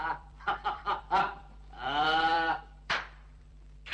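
A man's voice in a film soundtrack: a string of short, snicker-like vocal bursts, then one long drawn-out cry about two seconds in, and a brief sharp sound a second later.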